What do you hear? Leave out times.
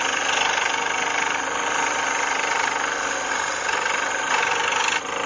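Makita scroll saw running, its blade cutting through thin plywood. The sound is steady.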